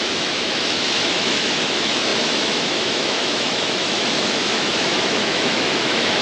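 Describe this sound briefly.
Steady rushing of surf on a beach, slowly swelling and easing, with wind.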